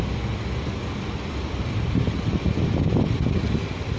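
Wind rumbling on the microphone outdoors, with stronger irregular gusts in the second half.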